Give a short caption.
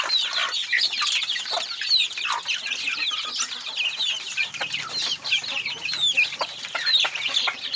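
A flock of native chickens feeding: chicks peeping in a constant high chatter, with hens clucking.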